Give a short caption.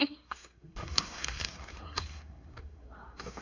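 Clicking and crinkling of a clear plastic cookie tray and cardboard box being handled.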